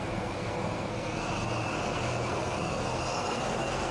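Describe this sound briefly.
Class 43 HST power car's diesel engine running steadily at idle with a high whine.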